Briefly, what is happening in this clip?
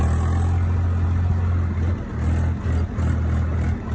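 Swaraj 855 FE tractor's three-cylinder diesel engine running steadily while pulling a disc harrow.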